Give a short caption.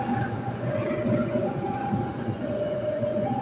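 Diesel locomotive and passenger carriages of an express train rolling past at speed, the wheels rumbling on the rails.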